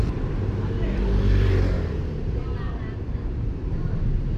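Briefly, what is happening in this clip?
City street ambience: cars passing, with people talking nearby.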